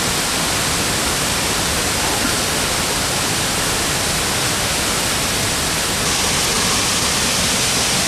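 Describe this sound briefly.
Steady rushing of a small waterfall on a mountain stream.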